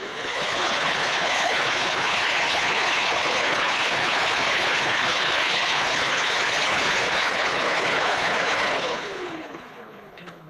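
Vacuum cleaner switched on, its motor whining up to speed and running with a steady rush for about eight seconds. It is then switched off, and the motor winds down with a falling whine.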